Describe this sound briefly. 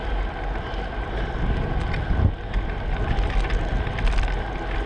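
Wind buffeting the microphone of a camera mounted on a moving bicycle: a steady low rumble.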